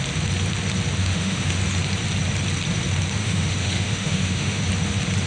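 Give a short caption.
Steady rain falling on the forest canopy and undergrowth: an even hiss with scattered light drop ticks.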